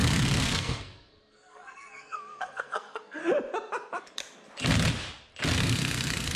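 Milwaukee cordless impact hammering in three bursts on the Allen bolts of a CV axle's joint: the bolts are stuck tight and slow to break loose.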